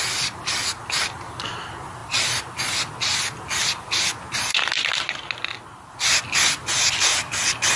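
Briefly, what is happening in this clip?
Aerosol spray can of primer hissing in many short bursts as it is sprayed on and off.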